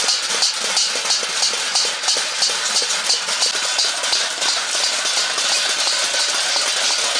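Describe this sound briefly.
Many stainless-steel plates beaten with spoons and ladles by a seated crowd, a dense, continuous metallic clatter.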